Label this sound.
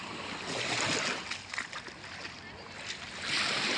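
waves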